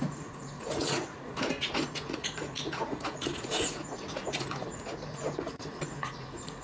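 A person eating at a table: close chewing and mouth sounds, with scattered small clicks and taps of utensils and dishes.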